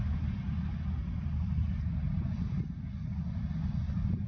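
Humsafar Express train in motion: a loud, steady low rumble.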